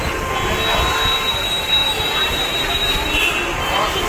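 A train moving through the station below, its wheels squealing in one long, steady high note over a continuous rushing rumble.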